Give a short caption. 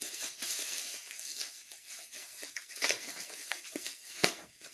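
Plastic bubble wrap being handled and pulled off a wrapped bag, crinkling and rustling with irregular crackles.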